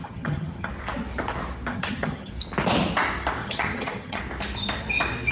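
Table tennis ball clicking off the bats and the table in a rally, a string of sharp ticks with the loudest knock about two and a half seconds in.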